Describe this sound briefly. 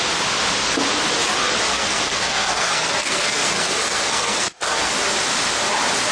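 Steady rushing of falling water from a garden waterfall feature.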